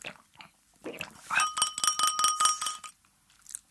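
A few soft mouth and chewing sounds, then a stemmed drinking glass tapped rapidly, about seven light strikes a second for a second and a half, each strike setting the glass ringing with a clear, steady pitch.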